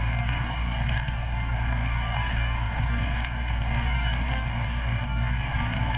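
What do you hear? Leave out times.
Coleman CT200U mini bike's 196cc single-cylinder four-stroke engine running steadily.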